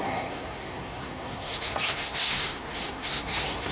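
A hand rubbing shea butter body cream into the bare skin of a forearm: faint, quick, soft strokes of palm and fingers over the skin, starting about one and a half seconds in.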